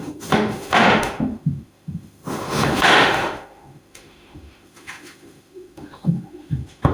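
Kitchen knife slicing through a peeled raw potato on a wooden surface: two strokes, each about a second long, about two seconds apart. A few soft taps follow later as the slices are set down.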